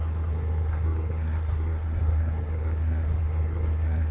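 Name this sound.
background hum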